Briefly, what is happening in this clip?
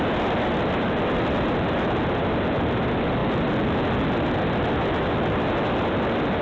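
Electric motor and propeller of a FunCub radio-control model plane running in flight, with heavy wind rush over the onboard microphone.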